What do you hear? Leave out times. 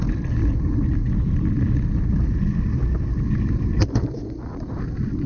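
Wind buffeting the microphone over the rumble and rattle of a cyclocross bike ridden over rough ground.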